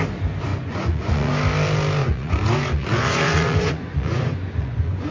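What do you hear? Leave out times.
Grave Digger monster truck's supercharged big-block V8 revving hard, its pitch climbing and dropping back several times as the truck turns on the dirt and pops up onto its rear wheels.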